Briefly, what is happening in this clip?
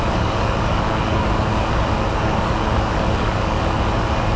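Microlight trike's engine and propeller running at a steady cruise, a constant drone with wind rushing over the camera mounted on the wing.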